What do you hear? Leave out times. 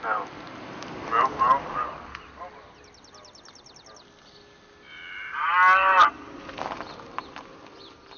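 Recorded cow moos played as a custom car horn from an Adafruit sound board through an amplifier and a loudspeaker fitted to an electric car.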